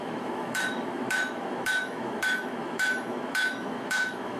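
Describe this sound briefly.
Hand hammer forging a hot katana blade on a steel anvil, each blow ringing the anvil.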